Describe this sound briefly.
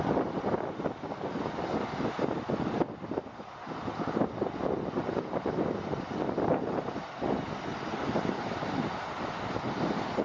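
Caterpillar 3126 inline-six diesel engine of a truck running steadily while it drives the hydraulics of a National articulating crane, raising and unfolding the boom.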